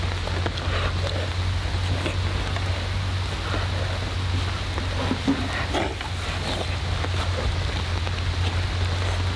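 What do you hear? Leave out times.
Steady outdoor hiss with a faint high steady tone and a low rumble underneath, broken by a few light taps and scrapes as wooden sticks are pushed into loose soil.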